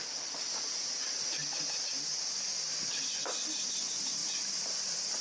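A steady, high-pitched insect chorus buzzes without a break. A few faint clicks and knocks sound over it, the clearest a little past halfway.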